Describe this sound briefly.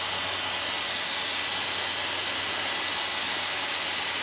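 Diesel air heater running with its fan driven flat out, at about 5,700 rpm: a loud, steady blower roar with a thin, steady high whine.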